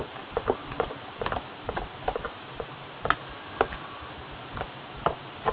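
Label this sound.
budgerigar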